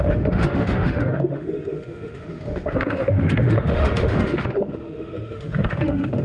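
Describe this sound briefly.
Scuba diver breathing through a regulator underwater.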